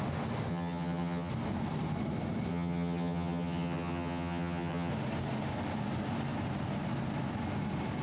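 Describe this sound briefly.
A 500-series Shinkansen running at speed, heard from inside the carriage: a steady rumble and rush.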